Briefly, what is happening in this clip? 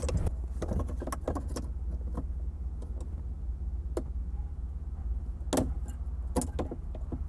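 Small plastic clicks and rattles from a plastic wiring-harness clip being worked loose from a metal bracket by fingers and a trim tool until it breaks.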